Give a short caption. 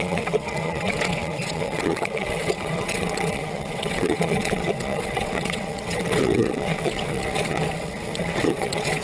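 Dishwasher running a rinse cycle, heard from inside the tub: the wash pump hums steadily under the hiss and splash of water spraying against the racks and walls.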